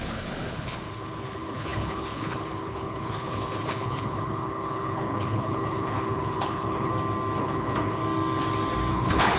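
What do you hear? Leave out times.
Mobile concrete batching plant machinery running: a steady motor hum with mechanical rattle.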